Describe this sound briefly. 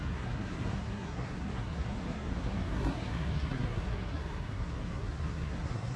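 Steady low rumbling background noise, like road traffic.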